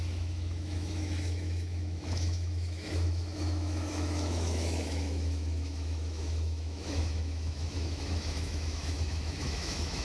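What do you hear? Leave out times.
Sri Lanka Railway Class S10 diesel multiple unit passing close by: a steady low drone from the power car, with the coach wheels clattering over rail joints.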